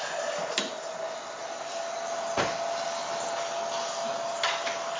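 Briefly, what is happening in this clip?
Linksprite mini CNC machine powered up.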